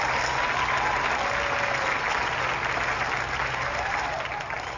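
Crowd applauding, with a few voices calling out over the clapping, fading away near the end.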